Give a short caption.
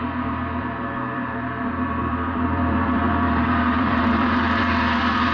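Gong played continuously in a dense, sustained wash of overlapping tones.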